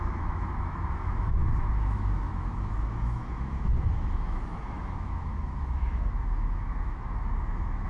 Pedestrian Crossing and Fire Engine, Malvern, UK
A quiet wet day. A fire engine suddenly passes then Belle Vue Terrace returns to normal traffic, the sound of the crossing tone and general ambient audio.
I recorded this by placing my rucksack with the recorder and mics on the footpath at the base of the crossing sign and hoped something would happen.
MixPre 6 II with 2 Sennheiser MKH 8020s.
Worcestershire, England, United Kingdom, 30 September